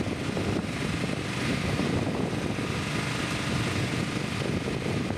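Fishing boat's engine running with a steady, loud drone.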